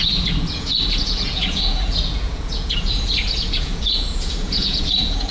Beside the woods, traffic Sound, Bird sound, Various bird tweets
Yunlin County, Sihu Township, 雲129-1鄉道, 8 May